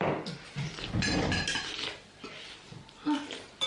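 Metal spoon and fork clinking and scraping against a ceramic soup bowl, with a few sharp clinks and a busier stretch of clatter about a second in.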